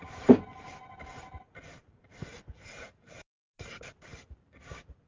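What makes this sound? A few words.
paintbrush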